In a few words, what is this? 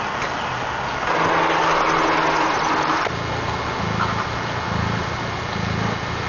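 kitten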